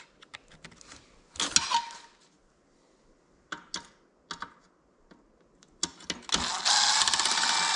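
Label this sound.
power tool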